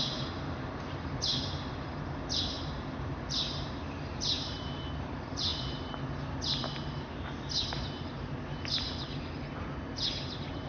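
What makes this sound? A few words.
footsteps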